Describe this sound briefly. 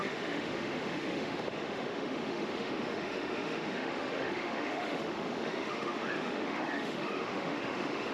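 Ocean surf breaking and washing on the shore, a steady rush of noise.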